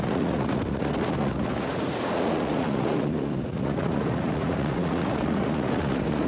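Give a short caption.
Loud, steady rush of freefall wind buffeting a skydiver's helmet-mounted camera microphone.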